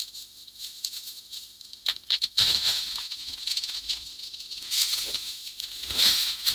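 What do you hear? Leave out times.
Crackling and rustling, like dry brush or leaves being trodden or pushed through.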